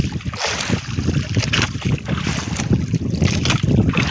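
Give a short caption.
Wind gusting on the microphone over water lapping against a small outrigger boat at sea, an uneven rushing noise with no steady tone.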